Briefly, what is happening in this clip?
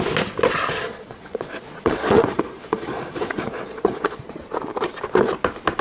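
Two hard plastic halves of a washing machine soap dispenser box being handled and lined up by hand: scattered light clicks and knocks of plastic on plastic.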